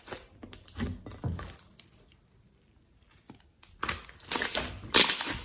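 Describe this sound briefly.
Hands kneading, squeezing and stretching a thick pink slime.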